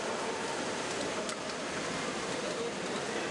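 Heavy rain of large drops pouring down steadily on the street, a loud even hiss with the wet swish of city traffic mixed in.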